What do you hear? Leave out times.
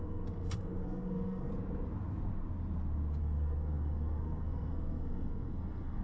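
Cabin sound of a 2001 Mini One R50's 1.6-litre four-cylinder petrol engine pulling the car along at a steady road speed, a constant low drone with tyre and road noise.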